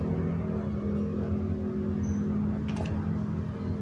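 Steady low electrical hum with a few light clicks of a clear plastic jelly mould being handled as it is lifted off a set pudding onto a plate.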